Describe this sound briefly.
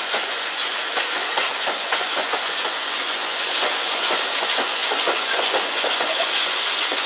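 Steam-hauled passenger train running, heard from an open carriage window: a steady rushing noise with frequent sharp clicks of the wheels over the rails.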